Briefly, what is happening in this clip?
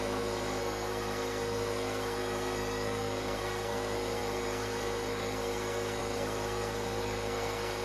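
Steady machine hum made of several fixed tones, unchanging in level or pitch.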